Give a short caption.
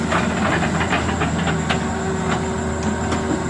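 Heavy diesel construction machinery running steadily.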